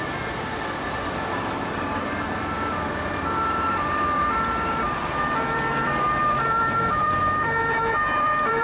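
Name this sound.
siren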